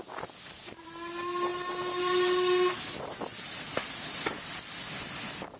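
Steam whistle of LMS Black 5 steam locomotive No. 45428, one steady blast of about two seconds starting about half a second in. It is sounded for a whistle board as a warning to users of a footpath crossing. Wind and train running noise on the microphone underneath.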